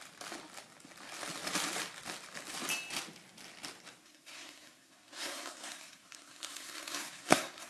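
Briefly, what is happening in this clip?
Bubble wrap crinkling in irregular bursts as a baby grabs and shakes it.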